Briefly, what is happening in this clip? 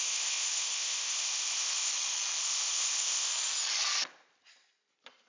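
A few light knocks and rustles as the board and speed square are set up.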